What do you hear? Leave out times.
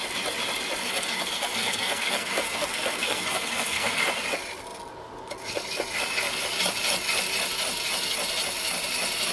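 A turning tool cutting a large wooden vessel spinning on a lathe.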